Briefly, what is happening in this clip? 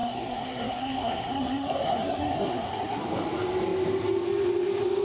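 A JR Central 313 series electric train, coupled to a 211 series set, pulling out of the platform.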